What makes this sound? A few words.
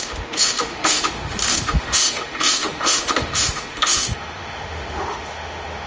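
ratchet wrench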